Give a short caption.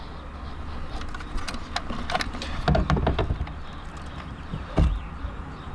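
Irregular clicks and knocks of hands handling a steering wheel and its plastic wiring connectors while fitting it onto the column, over a steady low rumble.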